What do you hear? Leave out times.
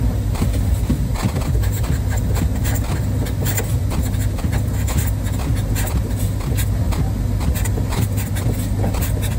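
Felt-tip marker pen writing Chinese characters on paper: soft scratching strokes over a steady low hum.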